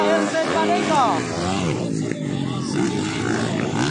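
Motocross bikes' engines revving and accelerating over the jumps, one engine's pitch sweeping up sharply about a second in, then several engines running together in a mixed drone.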